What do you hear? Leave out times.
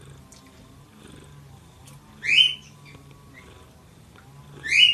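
Tabby cat purring steadily in slow breathing cycles. It gives three short, high chirping meows.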